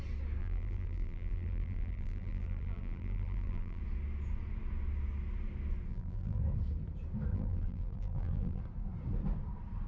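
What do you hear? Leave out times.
Electric passenger train running, heard from inside the carriage: a steady low rumble of the wheels and running gear with scattered light clicks.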